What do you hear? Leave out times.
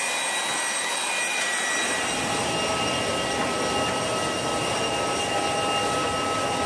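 Steady whine of jet airliner engines on an airport apron: a constant rush carrying several steady high tones.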